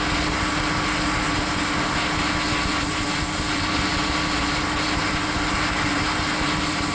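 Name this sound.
hot air gun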